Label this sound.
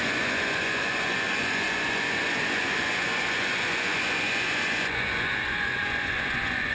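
race car engine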